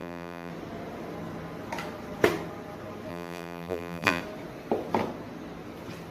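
Kitchenware knocking and clinking against dishes, about six sharp knocks, some with a short ring. The loudest comes about two and a half seconds in.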